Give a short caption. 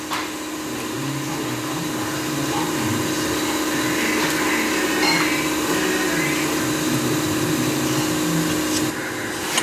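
Repair-shop tool noise at the rear suspension.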